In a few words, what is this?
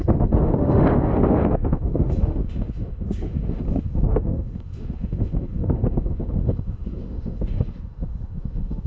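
wind noise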